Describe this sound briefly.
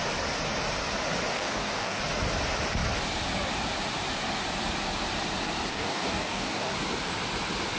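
Waterfall's falling water rushing steadily over rock into a pool.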